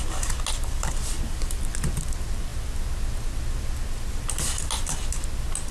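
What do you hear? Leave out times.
Computer keyboard keys and mouse buttons clicking at irregular intervals while a 3D model is edited.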